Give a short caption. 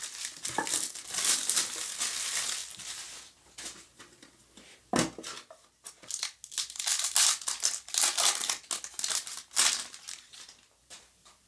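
Plastic shrink wrap being torn off a card tin and crumpled in the hands, a dense crackling.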